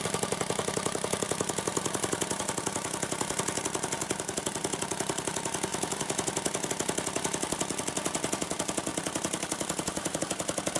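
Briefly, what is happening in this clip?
MTX-60HD tamping rammer, driven by a Honda GX100 single-cylinder four-stroke engine, pounding crushed gravel. Its shoe strikes in a rapid, steady train of impacts with the engine running.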